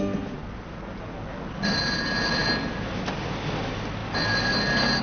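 Taxi-rank call telephone ringing twice, each ring about a second long and two and a half seconds apart.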